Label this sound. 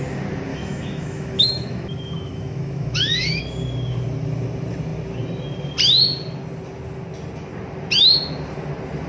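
canary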